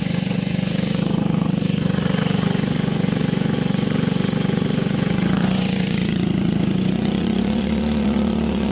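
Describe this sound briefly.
Go-kart's small engine running as it is driven.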